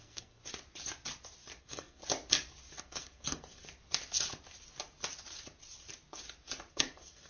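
A deck of oracle cards being shuffled by hand: a continuous run of irregular, sharp card flicks and slaps, several a second.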